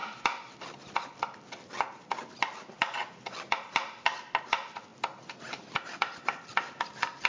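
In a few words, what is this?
knife cutting watermelon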